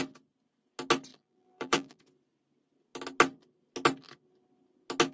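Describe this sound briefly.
Mallet striking a metal leather punch through vegetable-tanned leather on a work board, punching a row of stitching holes.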